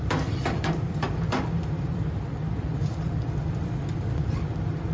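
Chicken yakitori skewers spitting and crackling over a gas-and-charcoal grill, with five or so sharp pops in the first second and a half, the loudest near the end of them. A steady low rumble runs underneath.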